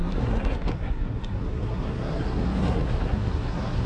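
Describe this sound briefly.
Road traffic on a city street: a steady rumble of cars and tyres going by.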